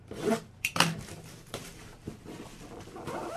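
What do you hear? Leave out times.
A shrink-wrapped cardboard box being handled and opened: irregular rustling, scraping and light knocks of wrapper and cardboard.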